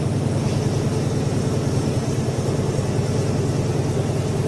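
Multi-head Richpeace computerised embroidery machine running, its needle heads stitching quilted saddle pads in a steady, fast mechanical rhythm.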